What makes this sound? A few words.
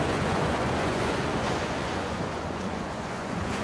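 ocean surf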